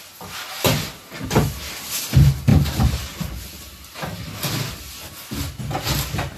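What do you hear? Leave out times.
Irregular knocks, thumps and scrapes of bread being worked by hand at a wood-fired clay oven: a long wooden peel and wooden tools knocking and scraping at the oven mouth, and dough being handled on a board.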